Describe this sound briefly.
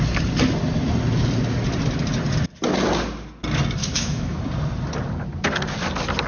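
Motorized shooting-range target carrier running along its overhead track, reeling a paper target back to the booth, with a steady whirring noise that cuts out briefly a few times.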